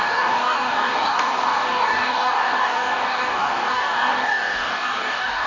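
Handheld electric heat gun blowing steadily: an even rush of air with a faint steady motor hum. It is warming a tail light housing so the clamped diffusion panels can be pressed down against the lens.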